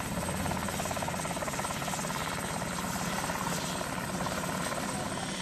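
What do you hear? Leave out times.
Syton AH130 ultralight helicopter with a Solar T62 turbine, hovering just above the ground and heard from outside: a fast rotor chop over a high, steady turbine whine.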